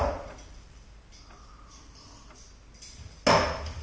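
Two short, sharp sounds from wooden-sword swing practice on a wooden floor: a weaker one right at the start and a louder, sudden one about three and a half seconds in.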